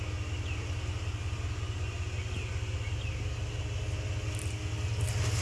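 Off-road trial vehicle's engine running steadily at low revs, a low rumble that grows a little louder near the end.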